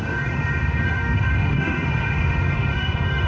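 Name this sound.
crossing bell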